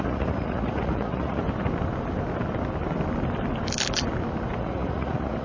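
Steady road, engine and wind noise in a lorry cab cruising at about 46 mph, with a brief sharp clicking rattle about four seconds in.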